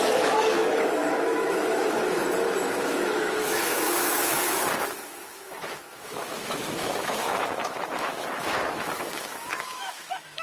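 Log flume boat clattering up the chain lift inside the mountain, a loud steady mechanical rattle that drops away suddenly about four and a half seconds in. Rushing air and water follow as the log goes down the final drop, with a sharp splash near the end.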